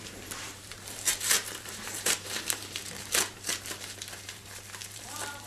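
Small plastic packets crinkling as they are handled and opened by hand, a run of irregular rustles and crackles.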